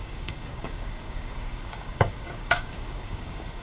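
A few light metal clicks from a valve spring compressor being turned in by hand against a valve spring and retainer on a BMW 323i cylinder head, with two sharper clicks about two and two and a half seconds in.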